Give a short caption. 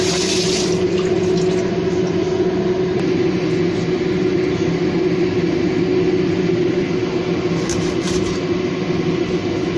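Tap water running into a stainless steel sink and splashing over a fish tail as it is rinsed and rubbed by hand.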